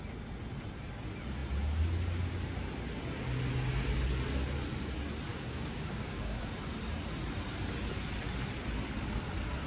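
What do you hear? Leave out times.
City traffic in heavy rain: cars driving past on a wet road, swelling into a low rumble a few times as vehicles go by, over a steady wash of rain.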